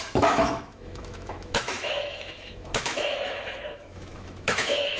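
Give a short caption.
A string of sharp clacks and knocks, about a dozen at irregular intervals.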